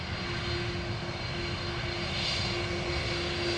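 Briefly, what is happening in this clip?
Jet engines of an Airbus A320-214 running at taxi power, a steady low hum.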